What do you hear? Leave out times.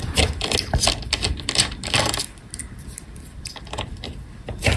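Scattered small clicks and taps of a screwdriver and hands working the hinge screws on a laptop's metal and plastic chassis.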